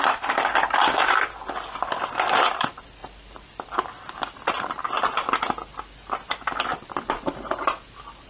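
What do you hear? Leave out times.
Hands handling a small plastic box.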